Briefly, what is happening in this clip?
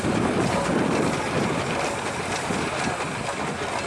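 Steam-hauled balance plough being drawn along by its wire cable, its iron frame, wheels and chains rattling and clanking.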